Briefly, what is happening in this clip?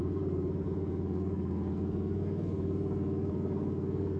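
Can-Am Renegade XMR 1000 ATV's V-twin engine, fitted with an aftermarket megaphone exhaust, running steadily at an even speed with little change in pitch.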